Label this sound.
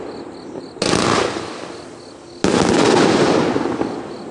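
firework cake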